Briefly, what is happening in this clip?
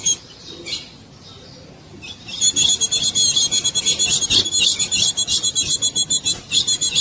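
Female ultramarine grosbeak (azulão) giving a fast, rasping chatter of rapid clicks.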